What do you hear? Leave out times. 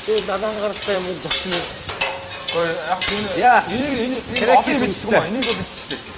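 Meat and vegetables sizzling on a large round Mongolian barbecue flat-top griddle, with long metal cooking sticks repeatedly scraping and clacking against the hot iron as the food is stirred and flipped.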